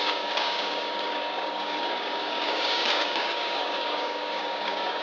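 Automatic vertical sachet packing machine running as it fills and seals sugar sachets: a steady machine hum with a constant high whine, and a sharp clack twice, about two and a half seconds apart.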